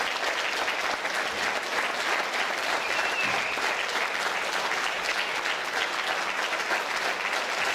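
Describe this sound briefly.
Audience applauding a curtain call: a large hall full of people clapping, steady and sustained.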